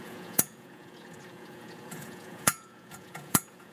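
Three sharp clicks about a second or two apart, from a reptile heat lamp's switch being tried; the lamp does not come on, which the owner puts down to overheating.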